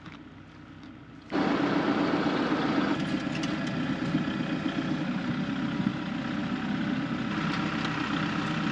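Tractor engine running steadily, heard close up from the tractor. It cuts in abruptly about one and a half seconds in, after a quieter start.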